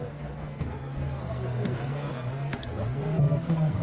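A chainsaw running steadily as it cuts into the felling notch of a standing pine, its engine speeding up about three seconds in, with people talking in the background.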